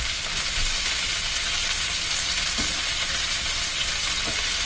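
T-bone steak sizzling steadily in a frying pan, the gas flame turned down to low for butter basting.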